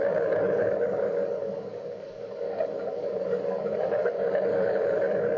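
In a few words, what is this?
transition bridge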